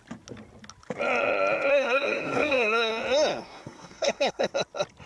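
A man's voice holds a long, wavering hummed or sung note for about two seconds, followed near the end by a quick run of short clipped sounds.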